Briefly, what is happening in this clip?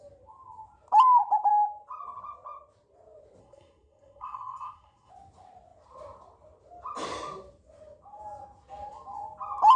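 Zebra dove (perkutut) cooing: four loud phrases, each opening with a sharp high note that falls into a warbled coo and trails off into a run of short, softer notes, with quieter notes in between.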